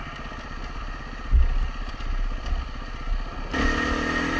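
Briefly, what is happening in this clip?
KTM 350 EXC-F dirt bike's single-cylinder four-stroke engine running while being ridden along a trail, its pitch rising and falling repeatedly as the throttle is worked.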